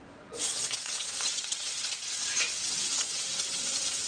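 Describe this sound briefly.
Chopped onions sizzling steadily in hot oil in a metal wok.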